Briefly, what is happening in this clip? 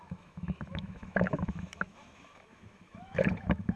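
Pool water splashing and sloshing around a camera held at the surface, washing over the microphone again and again, with a steady low hum underneath.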